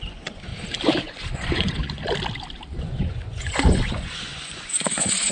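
A hooked trout splashing and thrashing at the water's surface as it is reeled in, in uneven bursts, with the loudest splash about three and a half seconds in.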